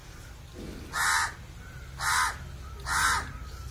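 A crow cawing three times, about a second apart, each caw short and harsh.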